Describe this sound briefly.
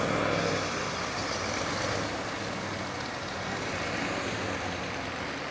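Classic cars driving past at low speed, one after another, over steady traffic noise.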